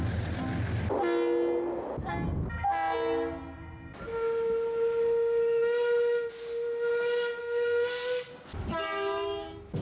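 A run of train warning signals. First several air-horn blasts, short and long, with rumbling noise between them. Then a steam locomotive's whistle is held on one steady note for about four seconds. Then comes a short horn blast, and a long steady horn chord begins near the end.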